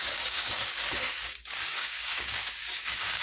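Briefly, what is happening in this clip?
Aluminium foil crinkling and crackling as hands press and crimp it down over the rim of a metal bowl, with a few brief pauses.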